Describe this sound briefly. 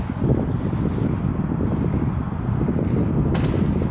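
Metro train at an underground platform behind glass platform screen doors: a steady low rumble of the train and the station, with wind noise on the microphone.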